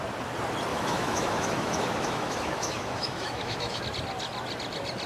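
Ocean surf washing steadily on a beach, with a small bird chirping in short high notes over it, ending in a quick run of chirps about three and a half seconds in.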